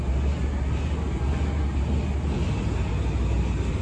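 Sagano Scenic Railway sightseeing train running: a steady, loud rumble of wheels on rail mixed with rushing air, as heard on board its open-sided 'Rich' car.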